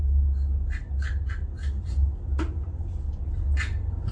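A knife slitting open the belly of a skinned, hanging goat carcass: a handful of short, uneven scraping strokes over a steady low hum.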